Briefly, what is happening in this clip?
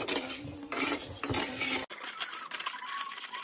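Caramelising sugar sizzling in a hot steel wok just after water has been added, with a wooden spatula scraping and tapping the wok.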